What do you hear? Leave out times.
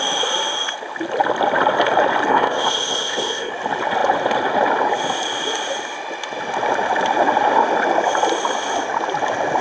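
Scuba diver breathing through a regulator underwater. Each breath is a short, high hiss on the inhale.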